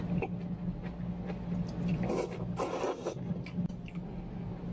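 A person slurping and chewing cold soy-milk noodles (kongguksu), with two short loud slurps about two and a half and three seconds in and a few light clicks between. A steady low hum runs underneath.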